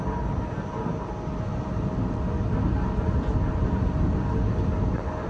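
Steady low mechanical rumble with a faint steady whine, from the slipway winch and rail cradle hauling a ship off the slip.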